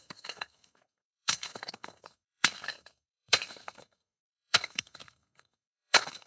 A couple of roof top ceramics break from impact. Recorded with a Sony PCM D100. Enjoy!